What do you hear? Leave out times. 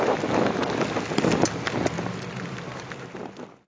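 Rain pattering close to the microphone in gusting wind: a dense spatter of drops.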